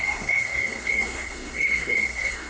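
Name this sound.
whistle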